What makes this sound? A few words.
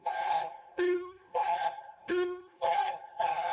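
steam whistle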